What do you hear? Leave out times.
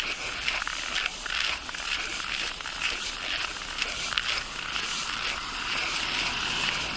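Crackly crunching of footsteps in fresh snow, a dense run of small crunches with no clear rhythm.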